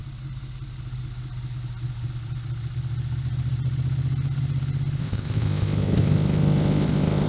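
Motorcycle engine running steadily and growing louder, then revving up from about five and a half seconds in.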